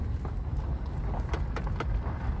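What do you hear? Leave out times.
A car driving over a rough gravel road, heard from inside the cabin: a steady low engine and tyre rumble with scattered knocks and rattles.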